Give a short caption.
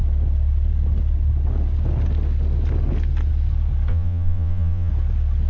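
Wind buffeting the microphone: a loud, steady low rumble with irregular crackles.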